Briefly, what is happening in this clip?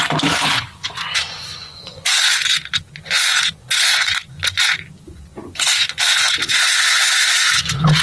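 Loose plastic LEGO bricks being rummaged through in a parts tray, clattering and clinking in long stretches with short pauses.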